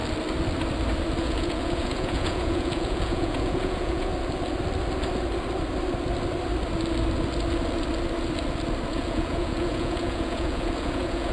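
Steady road and wind noise of a moving ride, with a heavy unsteady low rumble under a constant hum.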